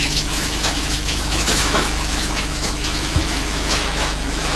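Cave stream water splashing and trickling, with scattered short clicks and knocks, over a low steady hum.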